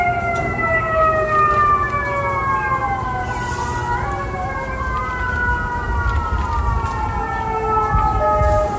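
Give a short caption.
Emergency vehicle sirens wailing, slowly rising and falling over and over.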